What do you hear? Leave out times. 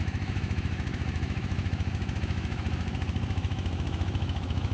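A sand-suction pump's engine running steadily, with a jet of sand-laden water gushing out of the discharge hose.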